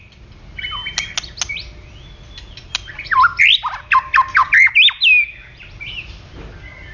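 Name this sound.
songbird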